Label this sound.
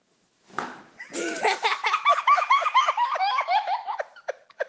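laughter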